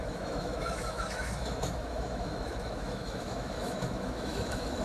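Chicago 'L' Green Line train running along the elevated track, a steady low rumble of wheels on rail with a few sharp clicks. It is heard from inside the car.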